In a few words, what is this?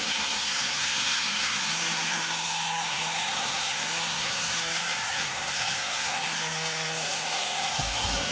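minibike engine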